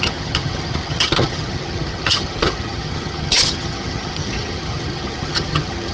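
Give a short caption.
Scattered clicks, taps and short rattles of hands and pliers handling an electric fence charger's circuit board and plastic case, over a steady low hum.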